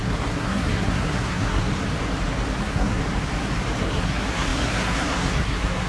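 Wind buffeting the microphone: a steady low rumble with a fainter hiss above it.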